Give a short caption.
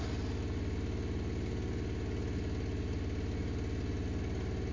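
A steady engine drone that holds one unchanging pitch throughout.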